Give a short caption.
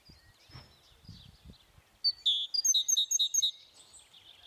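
Garden birds singing and calling.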